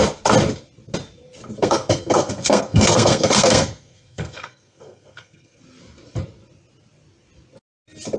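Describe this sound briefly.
Plastic sport stacking cups being rapidly stacked and unstacked on a table: quick clattering clicks and knocks as the cups slide together and tap down, coming in several fast bursts separated by short pauses.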